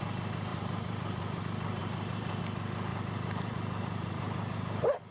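Engine of a small flatbed truck idling steadily. A brief, louder pitched sound cuts in about five seconds in.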